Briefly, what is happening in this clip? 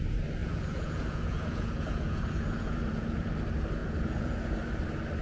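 Steady low hum of the rigid inflatable boat's outboard engine running at low speed, with wind rumbling on the microphone.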